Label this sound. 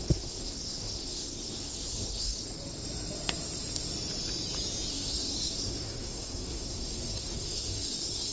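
insects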